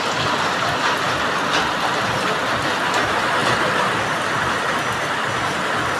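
Heavy rain falling steadily: an even hiss with a few faint ticks.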